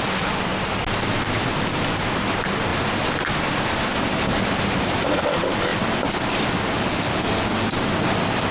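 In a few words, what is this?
aluminium foil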